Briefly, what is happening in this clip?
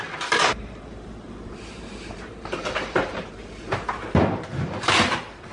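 Aluminium soda and beer cans clattering and clinking as they are pulled from cardboard cases and stacked on a refrigerator shelf. It comes as an irregular string of sharp knocks.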